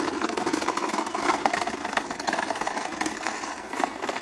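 The hard plastic wheels of a toddler's ride-on toy car rattle continuously as it is pushed over pebble cobblestones, making a dense clatter of small clicks that starts suddenly.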